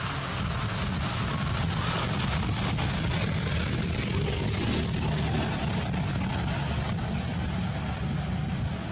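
A loud, steady low rumble with a hiss over it, starting suddenly.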